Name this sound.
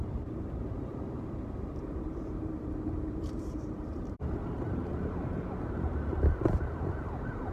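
car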